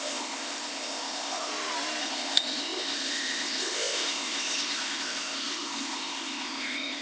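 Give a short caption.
Diesel semi tractors of a heavy-haul transport running as the convoy rolls slowly past. Their steady engine drone has several notes, some of which rise and fall.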